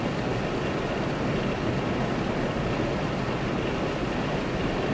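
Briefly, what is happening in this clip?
Car driving on an open road, heard from inside the cabin: steady tyre and road noise with the engine's hum.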